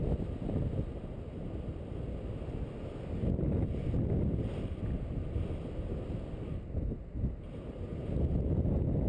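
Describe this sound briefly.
Airflow of paraglider flight buffeting the pilot's camera microphone.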